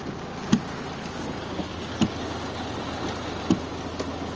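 Car windshield wipers thumping at the end of each sweep, about once every one and a half seconds, over the steady hum and hiss of a car cabin on a wet street.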